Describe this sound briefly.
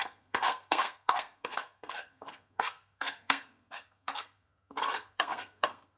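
A teaspoon scraping grated lemon zest off a small plastic dish into a mixing bowl.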